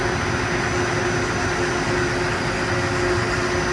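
Daewoo Puma 200MS CNC turn-mill center running with its live tooling switched on: a steady machine hum with a faint high whine.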